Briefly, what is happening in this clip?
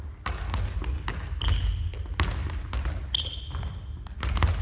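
A small ball bouncing on a wooden gym floor and being tapped up by the feet: irregular knocks and taps, one after another, in bounce juggling.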